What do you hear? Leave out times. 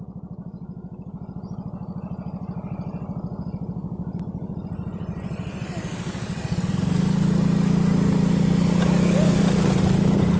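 Motorcycle engine running as the ride gets under way and picks up speed.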